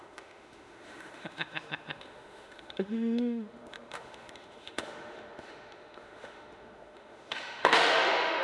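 Skateboard on a smooth concrete floor during a trick attempt. Light clicks of the board come first. About seven and a half seconds in, the board cracks down hard on the floor, followed by a couple of seconds of wheel-rolling noise that fades out.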